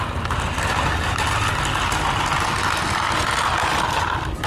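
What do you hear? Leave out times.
Small electric motor and plastic gearbox of a toy RC cement mixer truck whirring steadily as it drives over concrete.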